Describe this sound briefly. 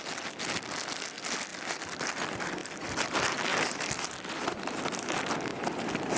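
River water flowing: a steady rushing hiss full of small crackles.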